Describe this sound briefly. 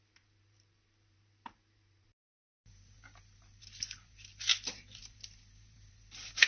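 Knife peeling the dry, papery skin off an onion on a wooden cutting board: scattered scratchy tearing and crinkling sounds with sharp clicks of the blade.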